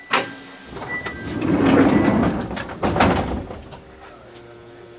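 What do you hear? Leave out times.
Sliding doors of a stationary Chichibu Railway 1000 series electric train working at a station stop.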